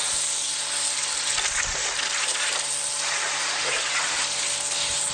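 Portable electric pressure washer spraying a jet of water onto a car's body: a steady hissing spray, with the washer's motor humming underneath.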